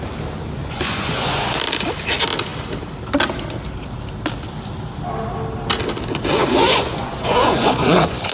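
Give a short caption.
Things being handled and set down on a desk: papers and a padded laptop sleeve rustling and sliding, with scattered light knocks and clicks.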